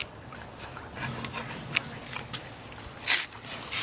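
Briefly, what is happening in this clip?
Husky licking and mouthing a plastic Orapup tongue-cleaning brush: a run of wet licks and sharp clicks.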